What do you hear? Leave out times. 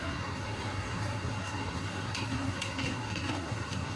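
Garlic-topped oysters sizzling on a grill rack over a gas stove, a steady hiss with a low hum underneath.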